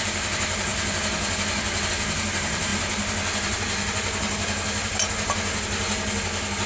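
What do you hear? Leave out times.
A steady low mechanical hum.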